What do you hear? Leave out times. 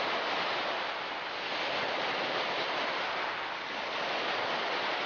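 Small waves washing onto a shore.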